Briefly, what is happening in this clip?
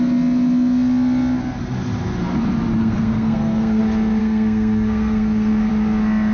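Citroën Saxo race car's 1.4-litre four-cylinder engine at high revs, heard from inside the stripped cabin.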